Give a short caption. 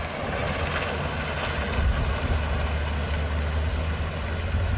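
Tow vehicle's engine running steadily at low speed while it takes up tension on the tow bar, with a few sharp knocks and brief faint voices.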